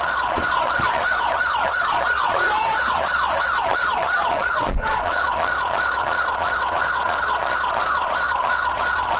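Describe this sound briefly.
Police car sirens.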